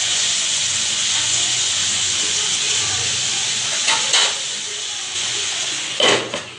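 Shredded cabbage and potatoes sizzling in a kadai with oil and a little water, a steady hiss. Two sharp knocks on the pan come about four and a half and six and a half seconds in, and the sizzle fades away near the end.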